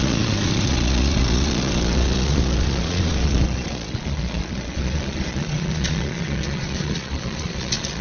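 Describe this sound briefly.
Snow blower engine running steadily as it throws snow.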